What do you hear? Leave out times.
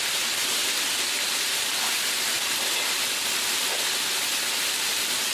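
Hot oil in a wok sizzling steadily as whole mantis shrimp deep-fry, with a few short pops.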